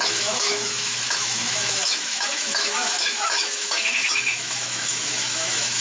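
Garlic and onion sizzling in hot oil in a metal wok, with a metal spatula scraping and knocking against the pan at short, uneven intervals as they are stirred.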